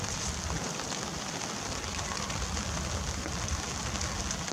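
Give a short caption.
Light rain falling: a steady hiss with scattered sharp ticks of single drops landing close by.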